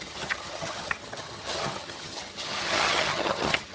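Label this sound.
sponge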